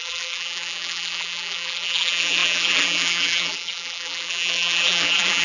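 Handheld angle grinder switched on just after the start, then cutting into steel frame tubing. The cut grows louder as the disc bites, eases for a moment about three seconds in, then bites again.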